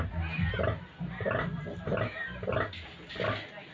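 Native sow grunting in a steady rhythm, a short grunt about every two-thirds of a second, while her newborn piglets suckle. These are the rhythmic nursing grunts a sow makes during a feed.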